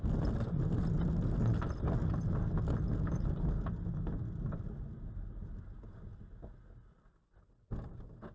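Grob G102 glider rolling on its main wheel over a grass airfield after landing: a rumbling, rattling ground roll through the fuselage that dies away as the glider slows to a stop. A knock about a second before the end and a sharp click near the end.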